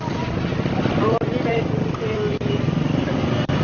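Motorcycles running along a road, a steady noisy rumble with people's voices in the background.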